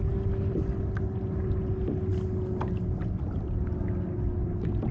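A kayak moving over open sea: water washing against the plastic hull, with a steady hum underneath and a few light ticks.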